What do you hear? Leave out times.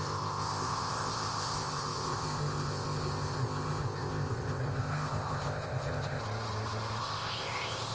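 MX2 aerobatic aircraft's piston engine and propeller running at high power, heard from inside the cockpit over a steady rush of air.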